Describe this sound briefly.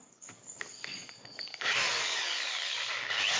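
Handheld electric drill running with its bit in the rubber lug sole of a shoe, in two long runs with a brief break between, its pitch falling again and again as it bites.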